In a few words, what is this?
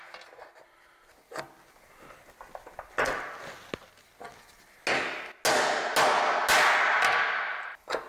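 hammer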